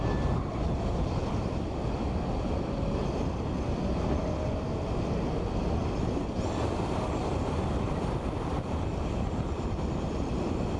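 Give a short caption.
2009 VW Tiguan's turbocharged four-cylinder engine, together with tyre and wind noise, as the SUV is driven hard through an autocross course. Engine pitch rises and falls with the corners, and a few short high squeaks come through.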